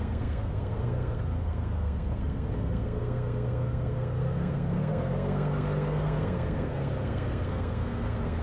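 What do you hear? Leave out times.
Can-Am Maverick X3 UTV engine heard from the driver's seat, running steadily.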